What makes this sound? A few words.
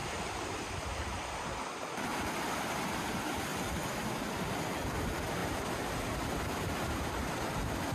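creek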